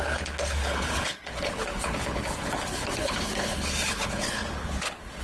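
A screwdriver backing a self-tapping screw out of a Land Rover Defender's headlight mounting panel: a run of small metallic clicks and scrapes, over a steady low hum.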